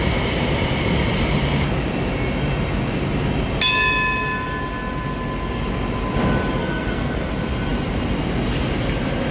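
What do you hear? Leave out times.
MTR Light Rail vehicle running with a steady rumble.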